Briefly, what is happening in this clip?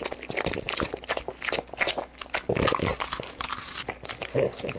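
French bulldog crunching and chewing strawberries close to a microphone.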